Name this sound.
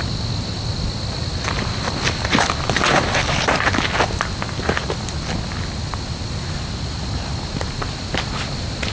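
insects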